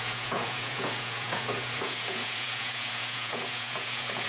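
Diced pork sizzling in chili oil and oyster sauce in a wok, with a wooden spatula stirring and scraping the pan in short, irregular strokes over a steady hiss.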